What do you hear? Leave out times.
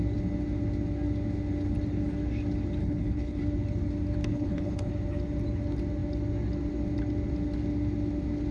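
Inside the passenger cabin of a Boeing 767-300ER taxiing: a steady low drone of the engines at taxi power, with a constant hum running through it.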